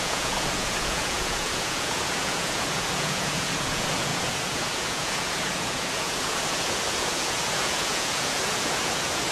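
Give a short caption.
Steady, even rushing noise of wind and river water.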